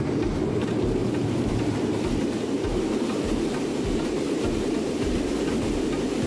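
Two passenger trains passing each other at speed: the oncoming SE2's diesel locomotive and then its coaches rushing past close alongside, a loud steady rumble with wheel clatter. A low engine drone fades about a second in as the locomotive goes by.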